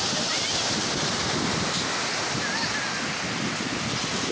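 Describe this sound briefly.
Small waves breaking on a sandy beach, a steady rush of surf, with wind buffeting the microphone.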